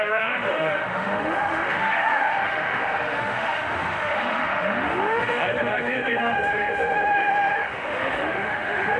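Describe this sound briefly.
Drift cars, a BMW 3 Series and a Toyota Supra, sliding in tandem: engines revving up and down at high rpm over tyres squealing and skidding.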